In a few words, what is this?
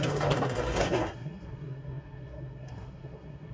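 gondola lift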